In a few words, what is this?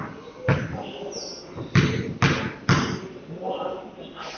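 basketball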